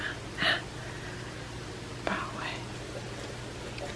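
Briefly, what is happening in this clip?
A person whispering softly in a few short phrases.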